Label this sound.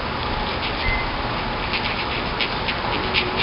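metal file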